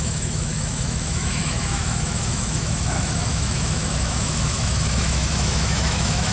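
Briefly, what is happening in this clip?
Steady outdoor background noise: a constant low rumble under a thin, steady high-pitched hum.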